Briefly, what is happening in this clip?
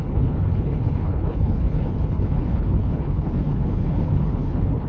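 Steady low rumble of a car driving at speed, heard from inside the cabin.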